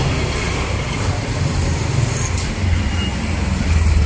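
Street traffic: engine rumble from passing road vehicles, steady and low, swelling near the end.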